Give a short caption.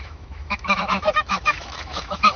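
A flock of white domestic geese honking and calling over one another in short, repeated calls.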